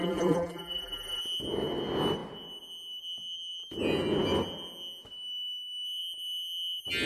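Chromatic button accordion playing in a contemporary extended-technique style: a thin, high held note sounds throughout, while four short, noisy swells push in and die away about every two seconds.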